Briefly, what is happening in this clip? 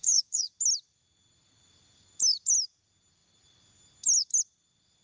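White-eye of the buxtoni race (pleci buxtoni) giving its 'ngalas' call.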